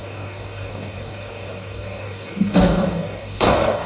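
A cricket bowling machine fires a ball with a loud, deep thump, and under a second later a cricket bat hits the ball with a sharp knock that rings in the enclosed indoor net.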